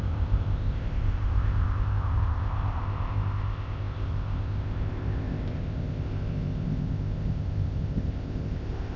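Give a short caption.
Wind buffeting the microphone of a camera on a moving car, over a steady low road rumble.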